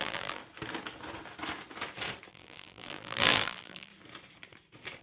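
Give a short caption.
Newsprint and sheets of office paper being crumpled and torn by hand close to the microphone. It starts nearly quiet.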